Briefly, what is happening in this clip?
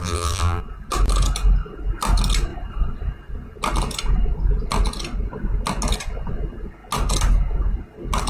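A stack of Panini Prizm basketball trading cards being slid one behind another in the hands.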